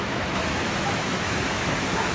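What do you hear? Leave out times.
Small waterfall pouring into a rock plunge pool: a steady rushing of falling water.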